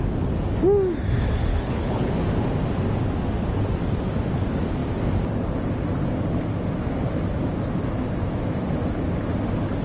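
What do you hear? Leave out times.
Mountain stream water rushing steadily over rocks.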